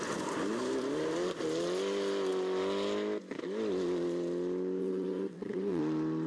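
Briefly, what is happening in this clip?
Rally cars at full throttle on a gravel stage, their engines revving hard and climbing in pitch through one gear change after another, with tyre and gravel noise over the top.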